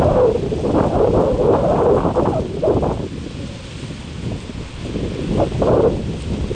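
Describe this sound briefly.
Strong wind gusting and buffeting the microphone, a deep rushing noise that surges and fades.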